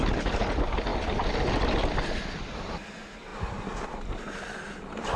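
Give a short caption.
Scott Ransom mountain bike riding down a dry dirt trail: tyre roar and the rattle and knocks of the bike over rough ground.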